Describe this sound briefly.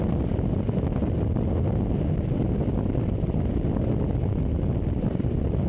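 Exhaust of a Pontiac GTO's LS1 V8 with aftermarket heads and cam, running through a 3-inch true dual exhaust with an H-pipe and Borla Pro XS mufflers: a steady deep rumble as the car drives at an even speed.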